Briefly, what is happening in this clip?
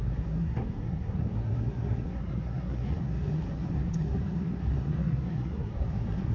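Road vehicle on the move: a continuous low rumble of engine and tyres, with the engine note strengthening and easing a little along the way.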